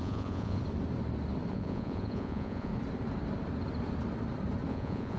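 Propane burner of a single-burner Mr. Volcano forge running with a steady hiss while firing the freshly rigidized wool lining to cure it.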